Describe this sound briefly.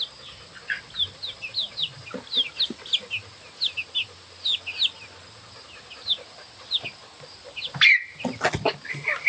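A flock of backyard chickens clucking and chirping.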